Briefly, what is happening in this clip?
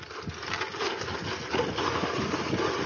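Jump bike rolling fast down a steep dirt chute: tyres on loose dirt, with frequent knocks and rattles from the bike over bumps and wind noise on the microphone, getting louder as speed builds.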